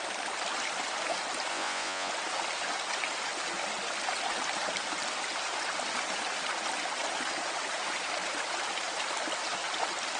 Salvinsac, La jonte
France, Lozere, River